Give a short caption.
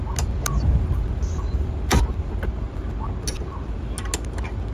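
Surf rack clamps and tube being fitted and tightened onto a scooter's rack mount.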